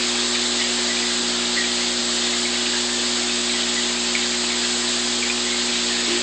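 Steady hiss with a constant low electrical hum, typical of aquarium equipment such as a filter running, picked up by a phone microphone; a few faint ticks sit over it.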